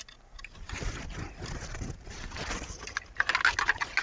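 Light clicks and small knocks from a stereo microscope and its small parts being handled on a silicone work mat, with a denser burst of clicks near the end.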